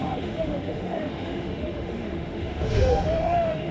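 Scattered voices of a dragon boat crew calling and chatting over a steady low rumble of wind and water noise, with a louder low thump about three seconds in.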